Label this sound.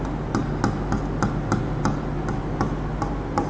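marker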